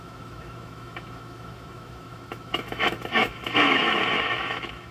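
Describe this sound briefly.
Static and crackle from a 1980s AM/FM radio as its tuning knob is turned.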